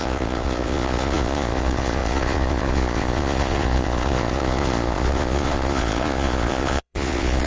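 Steady low rumble and hum of building HVAC air-handling equipment, with an airy hiss of air moving through ductwork. It drops out for a split second about seven seconds in.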